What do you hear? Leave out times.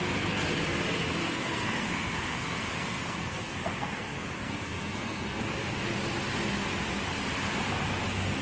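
Road traffic.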